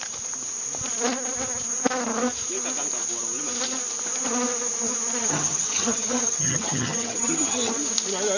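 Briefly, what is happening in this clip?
Honeybees buzzing in numbers around an opened traditional grass-wrapped basket hive, with a steady high-pitched hum above the buzz and scattered knocks from the hive being handled.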